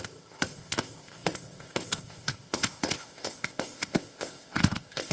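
Aerial fireworks bursting overhead: a rapid, irregular run of sharp bangs and cracks, about three or four a second, with a denser volley of cracks about four and a half seconds in.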